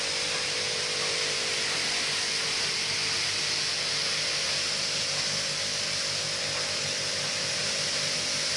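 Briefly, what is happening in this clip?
Coil nail welding machine running steadily: a constant loud hiss with a low hum and a mid-pitched tone that fades in and out.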